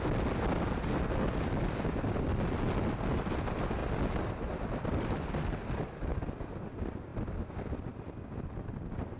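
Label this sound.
wind noise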